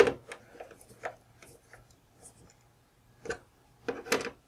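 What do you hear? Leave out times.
A screwdriver turns the terminal screws on a Blue Sea blade fuse block to fasten a crimped wire connector. It makes short, irregular scraping clicks of metal on metal, in clusters with brief pauses between them.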